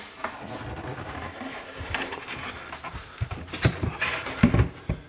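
Timber frame of a loft hatch scraping and knocking against the edges of the ceiling opening as it is pushed up into place. The knocks come louder and more often in the second half, and a man breathes hard with the effort. The frame is catching on the opening because it doesn't fit.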